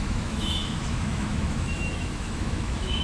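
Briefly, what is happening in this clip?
Steady low outdoor background rumble, like distant traffic or wind, with a few short, high chirps scattered through it.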